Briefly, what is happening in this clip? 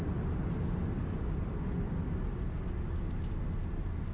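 Cabin noise inside a Boeing 787-9 rolling on the ground after landing.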